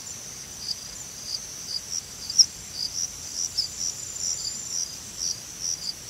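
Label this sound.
cricket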